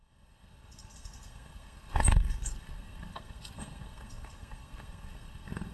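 A loud thump on the wooden bird feeder about one and a half seconds in, as a small bird lands or takes off close by, followed by scattered light taps and clicks of small birds pecking among the seeds and nuts on the wooden tray.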